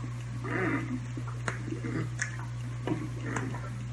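A man's soft mouth noises and breathy vocal sounds as he mouths along while signing, with a few sharp clicks. A steady low hum runs under them.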